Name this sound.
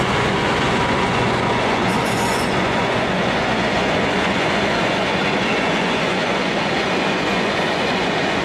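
freight train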